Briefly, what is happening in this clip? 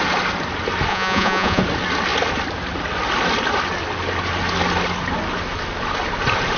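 Floodwater rushing across a road.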